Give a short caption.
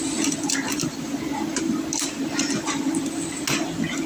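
Lock pick and tension wrench working in a euro cylinder lock: scattered faint metallic ticks and clicks of the pick on the pins, with four sharper clicks, over a steady low hum.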